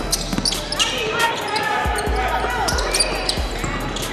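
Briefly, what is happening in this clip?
A basketball being dribbled and bouncing on a hardwood gym floor during play, with several indistinct voices of players and spectators calling out throughout.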